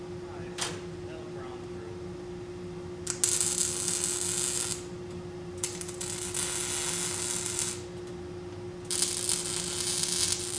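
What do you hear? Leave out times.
Stick-welding arc tacking a steel saw blade onto a shovel blade.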